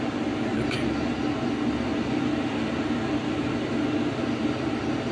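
Steady machine hum with one short click about a second in.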